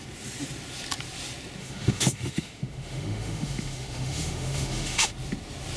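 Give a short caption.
Mazda car crawling through deep, unplowed snow on Dębica Frigo HP2 winter tyres: the engine runs low and uneven under the crunch of the tyres. Sharp knocks and quick squeaks come over and over as packed snow is thrown up against the car.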